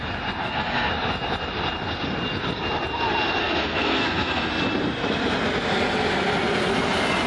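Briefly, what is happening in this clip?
Twin-turbofan regional jet on landing approach passing low overhead, gear down.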